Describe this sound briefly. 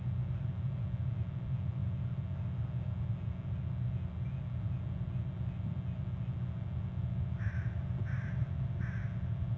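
A steady low rumble.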